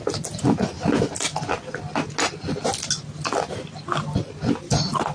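Close-up crunching and chewing of dry clay chunks in the mouth: a run of sharp, irregular crunches.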